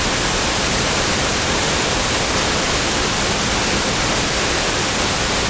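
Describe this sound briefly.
A steady, very high-pitched pure sine tone at 11852 Hz, a speaker test tone, held at a constant level with nothing else.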